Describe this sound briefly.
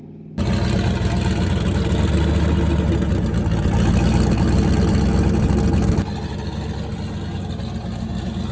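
Turbocharged Ford Fox-body Mustang engine, running on a freshly installed, untuned Holley EFI, idling steadily.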